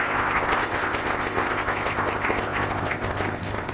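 A crowd applauding, many hands clapping at once, dying away near the end.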